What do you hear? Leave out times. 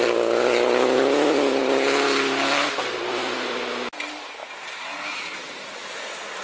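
Rally car engines at full throttle on a special stage, the revs rising and falling with each gear change.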